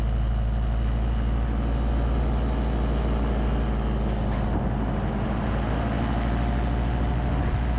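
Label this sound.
paramotor engine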